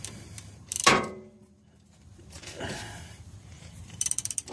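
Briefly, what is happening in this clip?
Gear puller's forcing screw being cranked with a wrench to press the pinion yoke off a rear differential: irregular metallic clicks.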